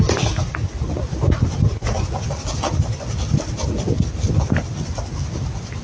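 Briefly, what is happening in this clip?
Packed baking soda crunching and crumbling under a steel bowl and a hand.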